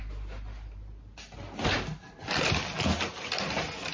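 Fabric and paper wrapping rustling and crinkling as garments are handled and lifted out of a box, in a run of irregular scratchy bursts starting about one and a half seconds in.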